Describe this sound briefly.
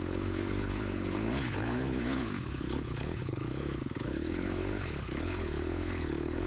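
Dirt bike engine running at low speed on a technical trail, its revs swelling and dropping repeatedly as the throttle is worked.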